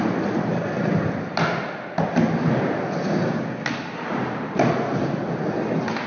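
Skateboard wheels rolling on a wooden mini ramp, a steady rushing sound, broken by several sharp clacks and thuds as the board hits the metal coping and lands back on the transition, the loudest at the very start and about five seconds in.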